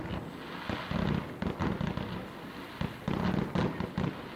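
Fireworks display: aerial shells bursting in quick succession, a run of loud bangs with dense crackling between them.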